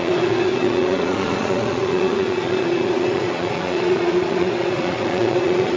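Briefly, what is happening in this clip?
Sanyo SC-A7AX 1200 W bagged upright vacuum cleaner running continuously while it is pushed back and forth over carpet, its brush roll driven by a new belt. A steady motor whine with a faint hiss, its pitch wavering slightly.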